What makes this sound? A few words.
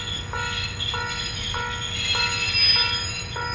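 level crossing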